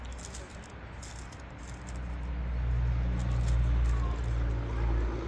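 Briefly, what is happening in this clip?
A motor engine passing by.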